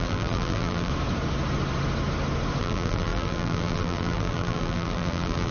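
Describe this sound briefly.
Helicopter running in flight: a steady, loud drone of rotor and engine noise.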